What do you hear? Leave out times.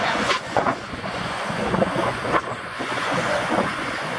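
Wind buffeting the camera microphone in uneven gusts over the steady wash of ocean surf.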